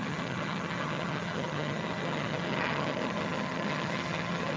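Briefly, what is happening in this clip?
Combine harvester and a Claas Xerion four-wheel-drive tractor pulling a grain cart, their engines and machinery running together in steady loud noise.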